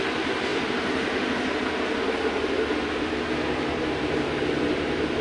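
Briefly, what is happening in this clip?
Cabin noise of a VMZ-5298-20 trolleybus under way: a steady running noise heard from inside the passenger saloon.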